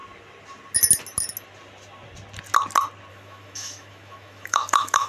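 Rose-ringed parakeet biting and tugging at a plastic bag: sharp crackles and crunches of plastic and beak in three short clusters, about two seconds apart.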